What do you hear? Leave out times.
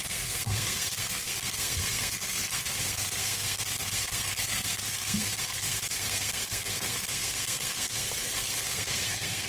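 Cabbage and snow peas sizzling as they stir-fry in a nonstick pan, a steady hiss broken by scattered clicks and scrapes of metal tongs tossing the vegetables against the pan.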